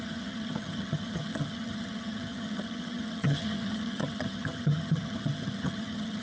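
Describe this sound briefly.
Near quiet: a steady low electrical hum with scattered faint clicks of computer keystrokes and mouse clicks as a formula is typed.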